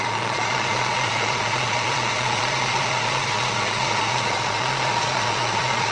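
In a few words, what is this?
heat gun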